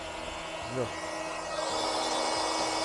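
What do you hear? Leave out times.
Small electric air pump running steadily with a high, constant motor whine while it inflates an inflatable fish toy.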